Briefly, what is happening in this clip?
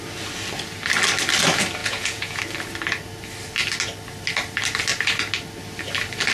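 Clear plastic bag around a camera strap crinkling as it is handled and drawn out of its box, in irregular bursts of crackles.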